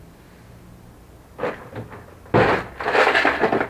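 Objects being handled and rummaged on a workbench: a couple of small knocks, then a sudden loud clatter and rustle about two and a half seconds in that keeps going.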